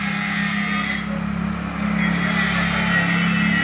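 A steady low hum of an engine or motor running without change.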